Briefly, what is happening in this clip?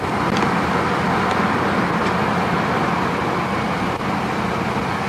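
Steady car engine hum and road noise under VHS tape hiss.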